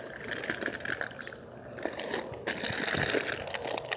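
Plastic snack wrappers and packages crinkling and rustling as they are handled and shifted about in a cardboard box. The sound grows louder about three seconds in.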